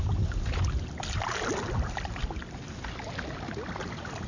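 Double-bladed kayak paddle stroking through creek water, with a splash about a second in and small drips and trickles from the blades after it.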